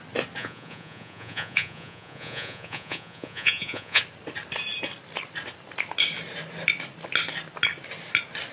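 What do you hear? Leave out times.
Metal fork clinking and scraping against a ceramic plate as it picks up pasta, with close-up chewing and mouth sounds.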